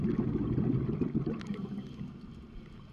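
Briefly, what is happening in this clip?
Underwater bubbling and gurgling, as of a scuba diver's exhaled bubbles heard through an underwater camera housing.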